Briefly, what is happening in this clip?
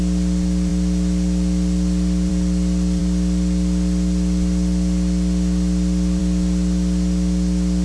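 Steady electrical mains hum with a faint hiss, unchanging throughout: playback hum on an otherwise silent old film transfer.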